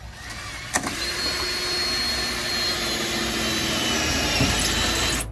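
Cordless drill running steadily as it bores a pilot hole through the van's sheet-metal body, with a brief break near the end.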